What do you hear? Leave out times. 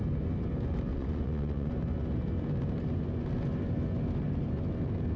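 Airbus A319's IAE V2522-A5 turbofan engines at takeoff thrust during the takeoff roll, heard from a cabin window seat beside the wing.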